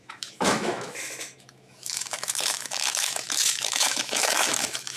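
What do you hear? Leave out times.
Foil-wrapped Upper Deck Allure hockey card packs and their cardboard box rustling and crinkling as the packs are pulled out and a pack wrapper is torn open, in several bursts.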